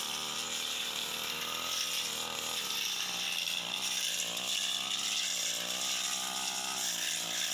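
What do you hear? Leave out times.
Petrol backpack brush cutter running at high revs while cutting through dense ferns and scrub, its engine pitch dipping and recovering as the blade bites into growth.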